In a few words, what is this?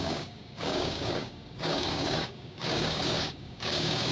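water jets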